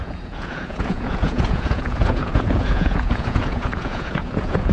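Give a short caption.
Mountain bike descending a rough dirt and rocky singletrack: tyres running over dirt and stones with constant knocks and rattles from the bike over bumps, under a heavy low wind rumble on the camera microphone.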